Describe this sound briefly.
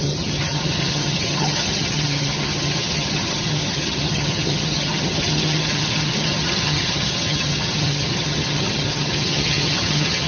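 Food sizzling in a frying pan on the stove while a cooking utensil stirs it.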